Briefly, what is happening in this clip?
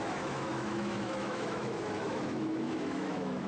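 Several dirt-track modified race cars' engines running around the track, their pitch rising and falling as they throttle up and back off, heard at a distance from the grandstand.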